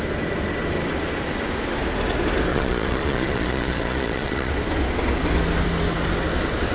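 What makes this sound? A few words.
diesel locomotive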